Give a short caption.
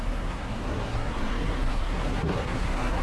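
A loud, steady rushing noise, like wind on a microphone, growing louder.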